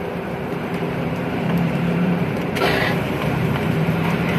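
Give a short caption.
Gas wok burner running steadily under a steel wok.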